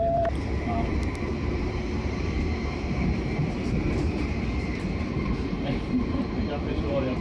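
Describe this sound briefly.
Tram running on its rails, heard from inside the passenger car.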